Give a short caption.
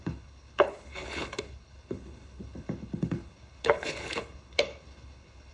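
Scattered light taps, knocks and short scrapes of benchtop work: a plastic mixing cup and a wooden stirring stick being handled and adhesive being spread onto a wooden waste block.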